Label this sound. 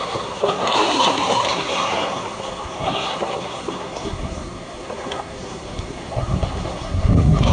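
water splashing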